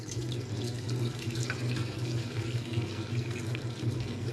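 Cow's milk being poured in a steady stream from a steel vessel into a stainless steel pot, splashing into the milk already in it.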